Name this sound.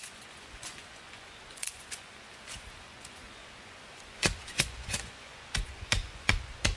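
knife carving wood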